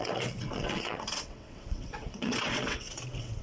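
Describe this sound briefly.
HP Smart Tank 515 inkjet printer working through a print: its mechanism clicks and clatters irregularly over a steady low motor hum.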